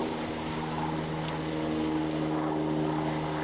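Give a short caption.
Wind buffeting the microphone in gusts over a steady, unchanging low machine hum.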